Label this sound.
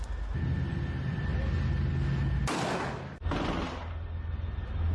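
gunfire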